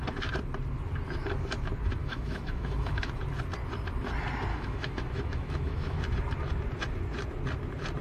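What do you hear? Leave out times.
Ratchet wrench clicking in quick, uneven runs while a socket turns bolts loose on a metal bracket, over a steady low background rumble.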